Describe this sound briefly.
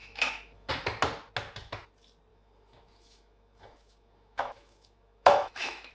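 Wooden pepper mill grinding black pepper over pork steaks.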